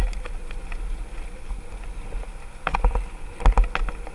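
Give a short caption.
Wind noise and road rumble from riding a bicycle, picked up by a bike-mounted camera, with irregular sharp knocks and rattles from jolts over the road surface.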